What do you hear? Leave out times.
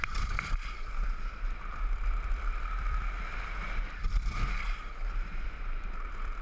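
Wind buffeting the onboard microphone and wheels rolling on asphalt as a gravity cart descends at speed: a steady rush with a heavy low rumble.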